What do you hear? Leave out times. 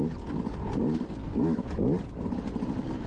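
Beta RR 200 two-stroke single-cylinder enduro motorcycle engine being ridden off-road, its revs rising and falling again and again as the throttle is opened and closed. Heard from on the bike.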